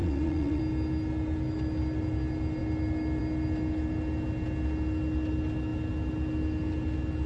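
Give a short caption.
Aircraft engine noise heard from aboard the aircraft: a loud, steady rumble with a constant hum that does not change.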